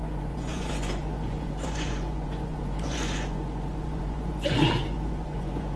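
A wine taster drawing air through a mouthful of red wine in four short hissing slurps about a second apart, the last and fullest about four and a half seconds in. This is aerating the wine on the palate during tasting.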